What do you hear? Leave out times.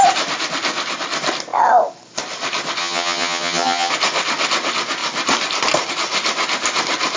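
Jiffy Pop aluminium pan being shaken back and forth on an electric stovetop burner.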